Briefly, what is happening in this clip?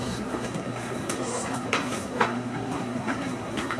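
Kitchen counter and sink work: irregular clinks and knocks of dishes and utensils against a granite mortar, with a few short spells of running tap water, over a steady low hum.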